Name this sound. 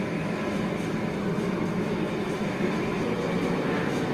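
gas forge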